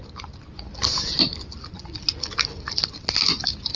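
A Siberian husky chewing a small piece of dried pig's ear with irregular crisp crunches, a few about a second in and a quick cluster about three seconds in.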